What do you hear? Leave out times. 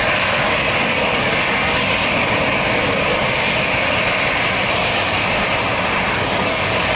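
Airbus A320-214's CFM56 turbofan engines running at low taxi power as the airliner rolls along the taxiway: a steady jet whine over a rushing roar.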